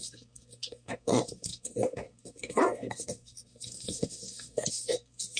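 A thin sheet of paper being squash-folded and creased by hand: faint rustling and crinkling with scattered small clicks, the loudest about two and a half seconds in.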